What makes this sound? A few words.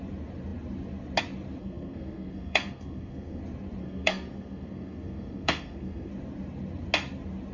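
metronome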